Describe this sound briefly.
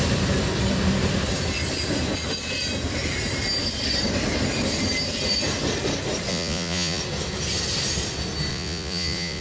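Railroad cars rolling past, with steel wheels squealing and clattering on the rails.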